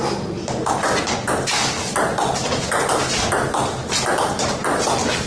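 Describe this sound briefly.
Table tennis rally.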